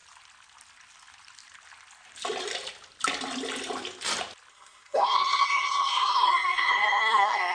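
Liquid splashing into a toilet bowl in three short spurts, then a loud held high note with many overtones that slides up at its start and is joined by a lower held note about two seconds later.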